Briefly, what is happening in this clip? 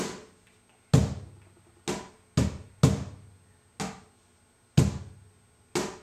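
Cajón played by hand in a slow tientos compás.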